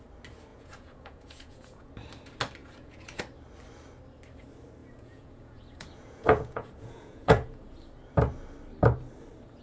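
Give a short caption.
Tarot cards and a card deck box being handled on a cloth-covered table.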